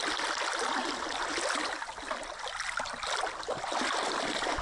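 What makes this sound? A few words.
stream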